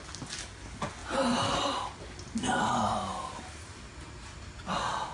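A man sighing aloud twice, the second sigh falling in pitch, with a shorter breath about four and a half seconds in.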